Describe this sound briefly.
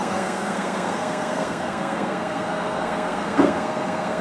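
A log truck's engine runs steadily with raised revs to power its loader crane's hydraulics, giving a constant hum and whine. Over it come a few knocks of logs in the grapple as they are loaded onto the timber trailer.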